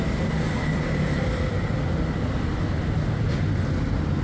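Steady road traffic noise with a continuous low rumble.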